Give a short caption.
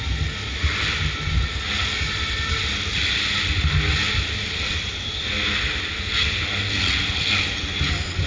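Radio-controlled model helicopter in flight: a steady high whine from its motor and rotor, with a low rumble underneath that swells and fades.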